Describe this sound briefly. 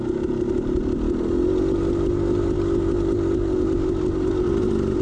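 KTM 300 XC-W's single-cylinder two-stroke engine pulling a dirt bike along a trail, its pitch rising and falling over and over as the throttle is worked, with quick climbs in pitch several times. Some clatter rides along with it.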